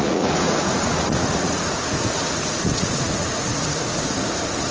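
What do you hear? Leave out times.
Heavy rain pouring steadily in a thunderstorm.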